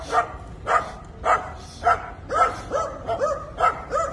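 Dogs barking again and again, about two barks a second.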